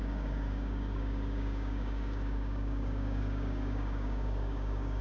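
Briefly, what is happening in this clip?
Compact tractor's engine running steadily at a constant speed, driving the PTO hydraulic pump of a backhoe attachment as the boom is worked.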